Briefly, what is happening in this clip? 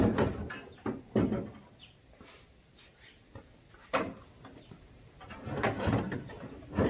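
Plastic hood of a John Deere lawn tractor being handled and fitted onto the frame: bursts of clunks, knocks and rattling clatter with short pauses between them.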